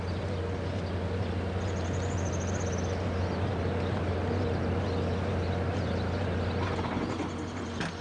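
A vehicle engine idling with a steady low hum. A brief high trill comes about one and a half seconds in, and a single sharp click comes near the end.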